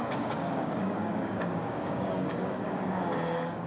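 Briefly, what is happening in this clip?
Many 2-litre banger racing cars' engines running and revving at once, their pitches rising and falling against each other.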